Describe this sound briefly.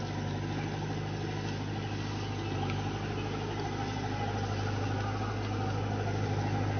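Kubota DC-105X combine harvester's diesel engine running steadily, with a deep even hum, as the machine travels on its tracks.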